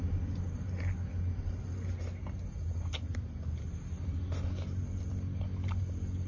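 A person eating with his hands: scattered sharp chewing and smacking clicks, a little under one a second, over a steady low rumble.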